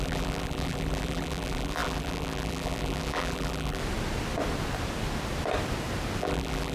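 About five sharp plastic clicks, irregularly spaced and starting about one and a half seconds in, one of them doubled, from hands working on a black plastic drone accessory.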